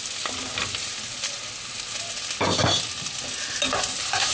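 Pieces of drumstick (moringa pod) being stirred into onions frying in a non-stick pot with a spatula: a steady quiet sizzle, a loud scrape about three seconds in, then a few knocks of the spatula against the pot near the end.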